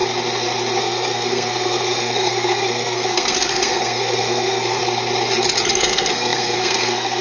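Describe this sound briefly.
Rancilio burr coffee grinder's motor running steadily as it grinds beans into an espresso portafilter.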